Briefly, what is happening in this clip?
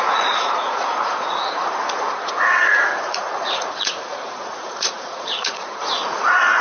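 Sugar cubes dropped one by one into a stainless steel teapot.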